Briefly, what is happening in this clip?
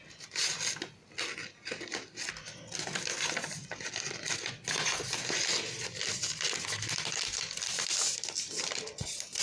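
Ruled notebook paper rustling and crinkling as it is folded and creased by hand into a paper boat, with irregular crackles as the folds are pressed and pulled.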